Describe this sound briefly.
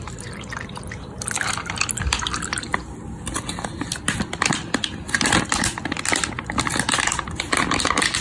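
A plastic drink pouch crinkling as it is handled and emptied over ice into a plastic cup.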